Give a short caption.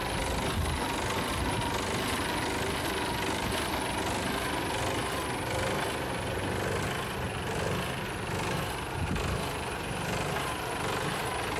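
Mercedes Actros 1840's 400 bhp Euro 6 diesel engine idling steadily, a constant low diesel clatter.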